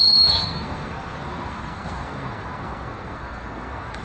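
One short, loud whistle blast about half a second long, its pitch rising slightly and then falling away, typical of a gundog whistle. It sounds over a low, steady background rumble.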